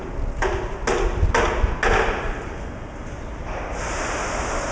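Four quick metallic clinks about half a second apart, each ringing briefly: stainless-steel parts of a vacuum planetary mixer's stirring shaft knocking together as they are fitted by hand. A steady rushing noise sets in near the end.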